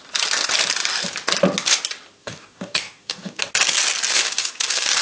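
Plastic food wrappers crinkling and crackling as they are handled: an ice-cream sandwich wrapper and then the plastic Tim Tam biscuit packet. The crackling comes in dense, irregular spells with two short pauses midway.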